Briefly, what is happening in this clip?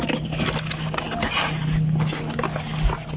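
Cardboard shipping box being handled and its flaps pulled open: scraping and rustling with many sharp cardboard crackles and taps, over a low steady hum.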